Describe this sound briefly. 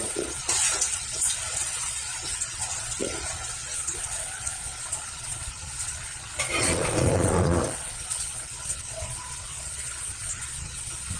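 Hot oil sizzling steadily with fine crackles as folded maida-dough pastries (madata kaja) deep-fry in a steel pan.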